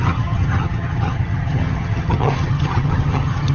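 Cane corsi running and scrabbling after a laser dot on bare dirt, paw falls thudding, with a few short high yips or whines. A steady low hum runs underneath.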